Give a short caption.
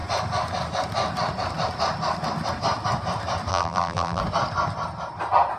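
Model steam locomotives Southern 630 and 4501 running together along the track: a steady, rapidly pulsing mechanical running sound.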